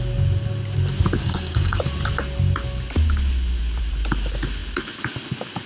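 Typing on a computer keyboard: irregular quick key clicks in short runs, a line of code being typed.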